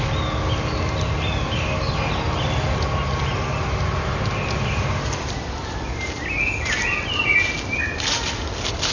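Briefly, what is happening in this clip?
Outdoor ambience.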